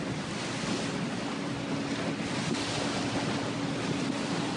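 Water taxi under way across open water: a steady rush of water and wind on the microphone over a faint, steady low engine hum, with a couple of light knocks.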